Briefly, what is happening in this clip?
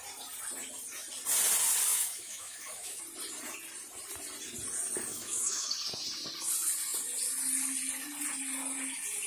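Fish frying in hot oil, a continuous sizzle.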